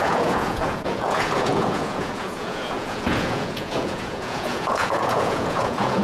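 Bowling alley noise: balls rolling down the lanes and pins clattering in irregular bursts, with one sharp knock a little over three seconds in.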